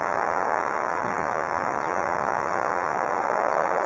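Steady, even outdoor noise, most likely wind on the microphone, with no distinct event.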